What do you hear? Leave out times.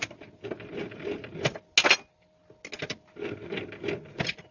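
Steel strip being worked through a small bench-top ring roller: irregular metallic clicks and clanks as the strip and rollers are handled.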